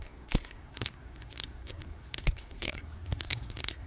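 A run of sharp, uneven clicks and crunches, about three or four a second, some louder than others.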